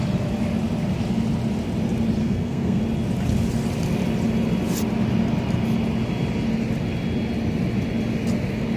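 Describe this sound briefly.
A steady low mechanical hum over an even rumble, with a few faint short high sounds now and then.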